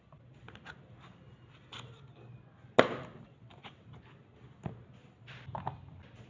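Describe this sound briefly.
Clicks and taps of a hard plastic gouache paint case being handled.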